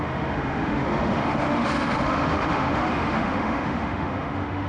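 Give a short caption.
Single-deck diesel bus driving past.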